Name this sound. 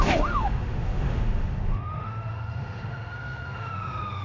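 siren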